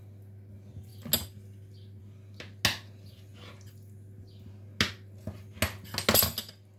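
Metal pizza-cutter wheel knocking and clicking against a tiled countertop as pieces are cut off a rolled dough log: about six sharp taps, several of them close together about six seconds in, over a steady low hum.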